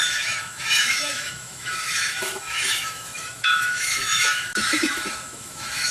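Metal utensil scraping and clinking against a cooking pan in strokes about once a second, with one sharper clink about three and a half seconds in.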